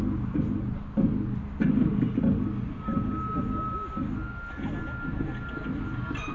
an improvised sound installation, Toulouse, France - An improvised sound installation of an artist in this wasteland
I was walking in this waste ground, and I met a sound installation with people talking and sharing this beautiful listening experience. During an exhibition outdoor #Creve Hivernale#
21 December 2017, 21:19